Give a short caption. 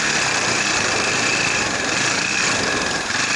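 Enduro motorcycle engine running under changing throttle, its pitch rising and falling again and again as the bike rides a snowy trail, with a steady high whine over it.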